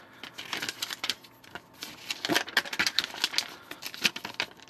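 Small plastic Lego pieces clicking and rattling as they are picked through and handled on a tabletop, mixed with the rustle of the paper instruction booklet's page being turned. The sounds come as scattered short clicks in several clusters.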